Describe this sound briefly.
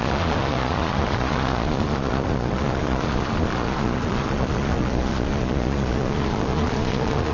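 Kawasaki ZX-10R's inline-four engine pulling at road speed.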